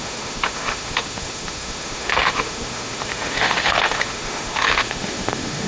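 Fishing lures and hooks rattling and clicking in a plastic tackle box tray as a hand rummages through it: a string of short, irregular clatters, the loudest about two and a half and four seconds in.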